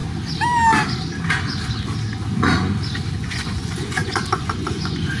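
A young animal gives one short squeak about half a second in, with scattered rustling and small taps around it.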